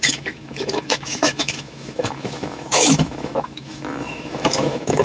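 Crinkling and rustling of a HeroClix booster pack's plastic packaging being opened and handled, with irregular small clicks and a denser rustle about three seconds in.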